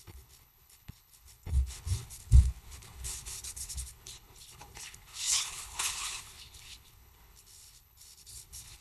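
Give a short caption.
Thin plastic sheet being peeled off a card print and handled over it, giving a light rustling and rubbing.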